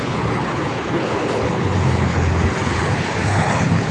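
Steady outdoor street background with a low hum of distant traffic, no distinct events.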